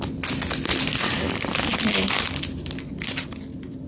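Foil wrapper of a Pokémon booster pack crinkling and crackling as it is handled and torn, a quick run of small crackles that thins out near the end.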